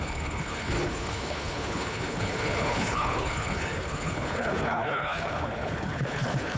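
Indistinct voices over a steady low rumble of background noise.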